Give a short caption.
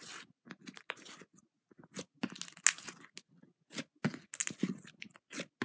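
Slime being squeezed, poked and pressed flat by hand, giving a run of irregular sticky clicks and crackling pops with short pauses between them.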